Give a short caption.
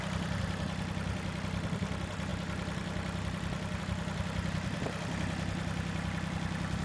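International 234 Hydro tractor's three-cylinder diesel engine running at a steady speed.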